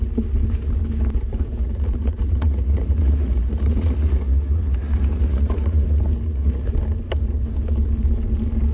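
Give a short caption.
Mountain bike rolling over a bumpy, leaf-covered dirt trail, heard through a handlebar-mounted camera: a steady low rumble of wind and vibration with frequent small knocks and rattles from the bumps.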